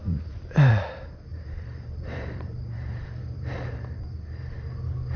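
A tired mountain biker's breathing: a loud voiced exhale falling in pitch about half a second in, then softer breaths about every second and a half. Insects keep up a faint, steady trilling in the grass.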